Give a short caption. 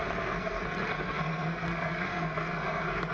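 Super Saloon speedway car's V8 engine running hard at racing speed, heard from inside the cockpit as a loud, steady drone with road and wind noise, and a faint high whine wavering in and out.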